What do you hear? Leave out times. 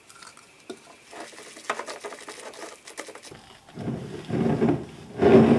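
A spatula folding beaten egg whites into a moist bread-dumpling mixture in a glass bowl.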